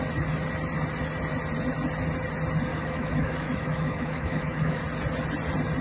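Fire truck's engine running steadily to drive its water pump, a constant hum over a steady rushing noise.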